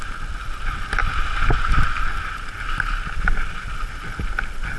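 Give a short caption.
Wind rushing over a handlebar-mounted action camera as a mountain bike rides a rough dirt trail, with scattered knocks and rattles from the bike over bumps.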